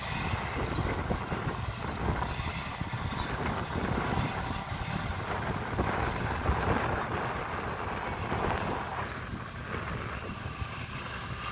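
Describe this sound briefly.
New Holland T7 tractor pulling an Oxbo hay merger through windrows of cut hay, engine and merger running steadily under load.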